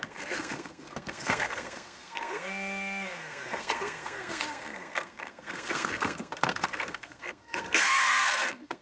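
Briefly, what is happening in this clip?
RC truck's 540-size brushed electric motor whining up and down in short bursts of throttle as its chained wheels spin and dig in snow.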